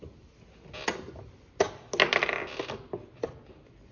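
Wooden chess pieces knocking on the board and against each other. Two sharp clicks come first, then a quick rattling clatter about two seconds in, then a few lighter clicks.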